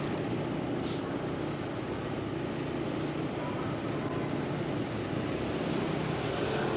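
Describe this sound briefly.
Motorbike engine running steadily while riding down a city street, with road and wind noise at an even level.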